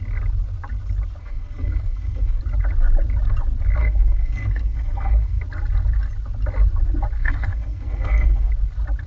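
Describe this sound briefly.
Water lapping and splashing against the hull of a small outrigger boat over a steady low rumble.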